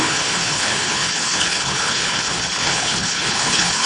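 Sliced onions and ginger-garlic paste sizzling steadily in a little oil in a non-stick frying pan as they are stirred with a wooden spatula, sautéing.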